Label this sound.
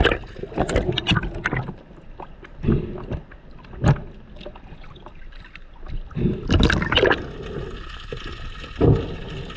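water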